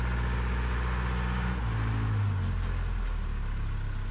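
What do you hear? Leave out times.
Detroit Diesel 12V71 twin-turbo V12 two-stroke diesel generator engine running loudly.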